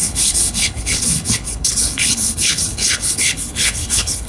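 Watercolour paintbrush scrubbing back and forth on paper: a faint, rhythmic swishing of about four strokes a second.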